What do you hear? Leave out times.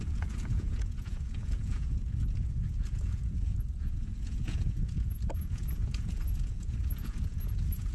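Mountain bike descending a rough dirt singletrack, heard from a camera on the bike or rider: a steady low rumble with dense, irregular rattling and knocks from the tyres and bike over the bumpy trail.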